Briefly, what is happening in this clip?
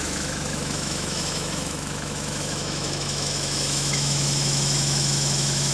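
Bus engine with a burst exhaust, heard from inside the passenger deck as the bus drives.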